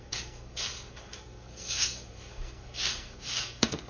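Soft rustling and shuffling of someone moving about a kitchen and picking things up from the counter, with one sharp click near the end, over a low steady hum.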